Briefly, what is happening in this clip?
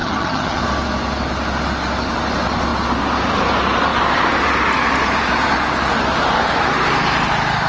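Diesel engine of a loaded dump truck running as it creeps along a dirt road, the low engine note shifting a few times, with the hum of road traffic behind it.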